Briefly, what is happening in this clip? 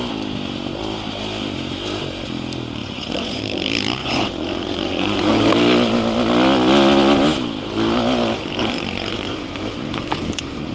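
Dirt bike engine heard from the rider's helmet camera.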